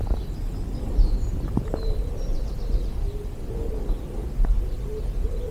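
A pigeon cooing, a low coo repeated every half second or so, with small songbirds chirping high above it and a steady low wind rumble on the microphone. There are a couple of sharp ticks about two seconds in and again a little before the end.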